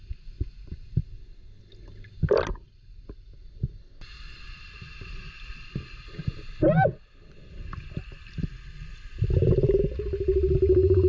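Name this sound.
underwater swimming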